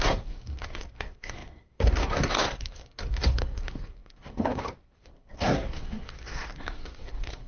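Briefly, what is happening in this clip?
A cardboard hobby box of 2023 Bowman Draft Jumbo baseball cards being opened and its foil-wrapped packs pulled out and stacked: crinkling and tearing.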